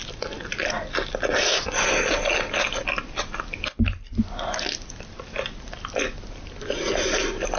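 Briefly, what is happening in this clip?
Close-miked biting and chewing of a large grilled burrito, full of short, crisp mouth and food sounds.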